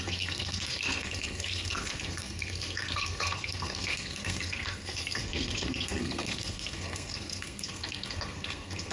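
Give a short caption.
Stuffed bread pakoras deep-frying in hot oil in a wok.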